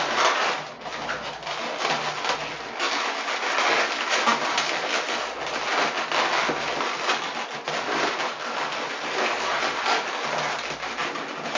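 Inflated 260 latex modelling balloons rubbing and squeaking under the hands as the petals of a balloon flower are twisted and pressed into shape: a continuous run of small scrapes and squeaks.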